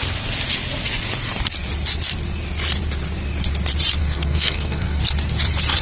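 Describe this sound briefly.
Small knife peeling and cutting a raw red onion: scattered sharp clicks and crisp cuts, some of the blade striking the wooden board.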